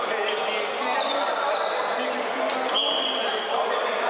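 Game sounds in a sports hall: a hubbub of players' and spectators' voices, a handball bouncing on the wooden floor, and a few short high squeaks.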